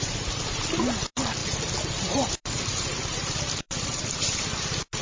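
Pond water sloshing and trickling around a man wading chest-deep, with a faint voice now and then. The sound is cut by brief silent gaps about every second and a quarter.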